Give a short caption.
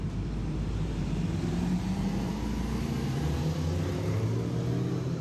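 A motor vehicle's engine running close by in street traffic.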